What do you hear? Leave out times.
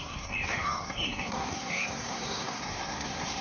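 Steady high outdoor hiss.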